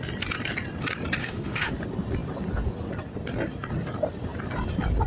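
Moving passenger train heard from its coach: a steady rumble of wheels on the rails with irregular metallic clanking and rattling.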